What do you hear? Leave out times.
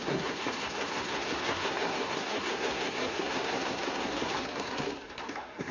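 HIGHTEX 7273CNC heavy-duty programmable pattern sewing machine stitching polyester lifting-sling webbing at high speed, a fast even clatter.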